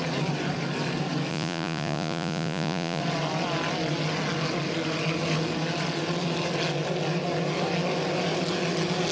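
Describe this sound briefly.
Several 2.5-litre class racing hydroplanes running flat out together: a loud, steady engine drone over a hiss.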